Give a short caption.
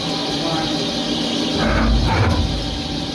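CNC milling machine cutting a 6061 aluminium block with a small end mill under flood coolant. Steady spindle and cutting noise.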